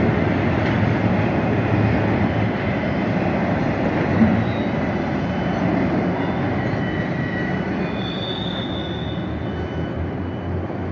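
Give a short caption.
Double-stack intermodal freight train's cars rolling across a steel truss bridge.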